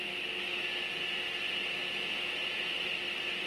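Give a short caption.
Table saw with a dado blade running with a steady whine while cutting spline slots into the mitered corners of a cherry picture frame held in a jig.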